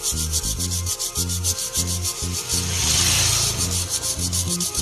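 A brush scrubbed rapidly back and forth over a mobile phone's circuit board, cleaning it: a quick run of scratchy rubbing strokes that swells loudest about three seconds in.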